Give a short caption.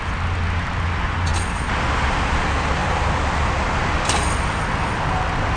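Steady low rumbling background noise.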